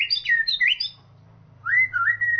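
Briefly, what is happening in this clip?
White-rumped shama singing.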